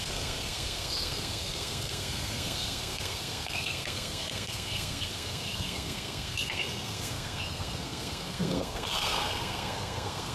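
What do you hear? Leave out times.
Scattered light clicks and taps of a plastic brake-and-shift lever unit being slid onto and fitted to an aluminum handlebar, over a steady outdoor background hum.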